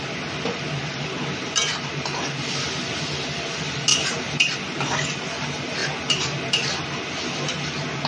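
Metal spatula stirring and scraping a thick onion-and-spice masala in an aluminium kadai, clinking against the pan's side a handful of times, over a steady hiss; the masala is being fried over raised heat before the chicken is added.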